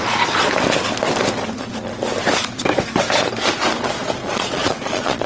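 Rustling and scraping of a stiff padded panel being worked down into a fabric bag's side pocket, in many short irregular scuffs and clicks. The panel is binding a little as it rubs over Velcro inside the pocket.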